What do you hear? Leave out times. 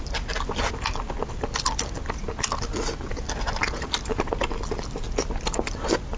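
A person eating close to the microphone.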